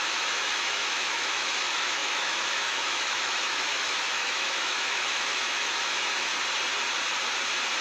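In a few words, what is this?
hiss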